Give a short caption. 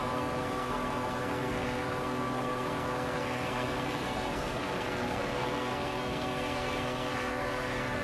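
Racing hovercraft's engine and propeller running at a steady high pitch.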